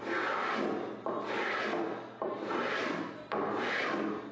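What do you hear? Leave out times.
Spokeshave cutting along the edge of a glued-on cherry corner trim strip, trimming its overhang flush with the panel.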